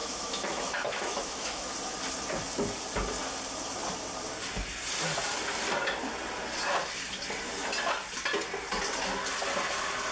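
Pots, pans and metal utensils clattering, with frequent irregular clicks and knocks, as meatballs are handled into a pot of spaghetti sauce, over a steady sizzle of frying.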